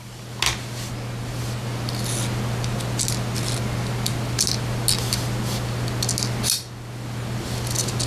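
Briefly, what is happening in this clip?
Airsoft pistol being handled, with scattered mechanical clicks and clacks from the gun and its magazine.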